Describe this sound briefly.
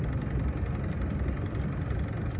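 Traffic idling at a standstill: a steady low engine rumble from cars and motorcycles waiting close by.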